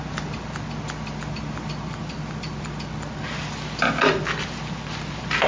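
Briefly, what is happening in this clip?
Grooming scissors snipping the hair around a small dog's front paw in a quick run of cuts, with a light metallic ring, over a steady low hum. A few separate short, sharp sounds stand out.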